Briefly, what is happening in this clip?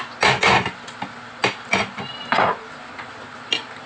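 Metal fork and spoon clinking and scraping against a ceramic bowl while eating, a string of sharp taps, some ringing briefly.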